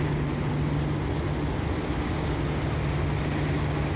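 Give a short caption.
Tram passing close by over steady city street traffic, with a steady low hum and a few short knocks.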